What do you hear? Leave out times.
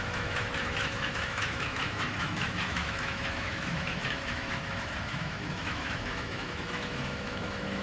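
Model freight train rolling past, its wheels clicking fast and evenly over the rail joints and turnout, with a steady faint hum underneath.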